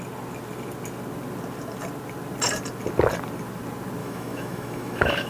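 A man drinking from a glass mug, with a few soft gulps about two and a half seconds, three seconds and five seconds in, over faint room tone.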